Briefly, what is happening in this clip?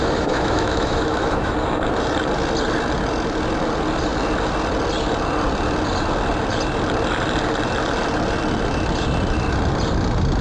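Mountain bike rolling over paving and concrete and onto gravel, heard from a chest-mounted camera: a steady rolling noise.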